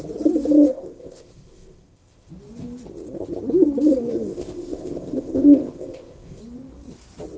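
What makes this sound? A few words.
pigeon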